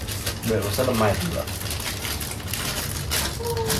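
Dry, papery skins of shallots and garlic crinkling and crackling as they are peeled by hand and with a small knife, with many small rapid clicks and taps.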